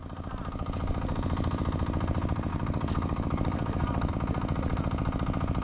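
A small engine running steadily with a fast, even pulse, building up over the first second.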